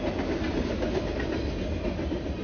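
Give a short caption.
Mixed freight train cars (tank cars, flatcars and boxcars) rolling steadily past at close range, their steel wheels running on the rails.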